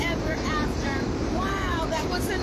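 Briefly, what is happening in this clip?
Busy city street din: a steady rumble of traffic with many people talking nearby, no single voice standing out.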